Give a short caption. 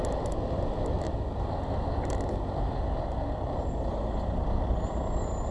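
Road traffic close by: car and bus engines running in a queue, a steady rumble with a few sharp clicks.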